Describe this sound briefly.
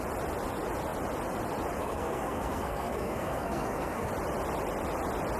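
Wind blowing.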